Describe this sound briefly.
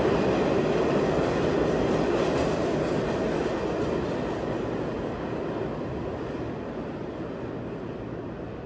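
New York City Subway A train pulling out of the station, its steel wheels rumbling on the rails and fading away as it leaves.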